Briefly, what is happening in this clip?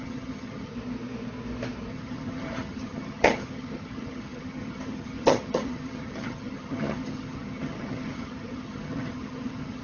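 Dishes and kitchen utensils knocking and clinking as they are handled at a kitchen counter, a handful of short sharp knocks.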